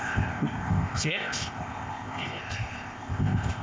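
Marker pen scratching and squeaking on a whiteboard as a short expression is written, over a steady low rumble.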